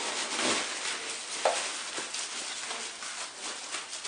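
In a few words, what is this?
bubble wrap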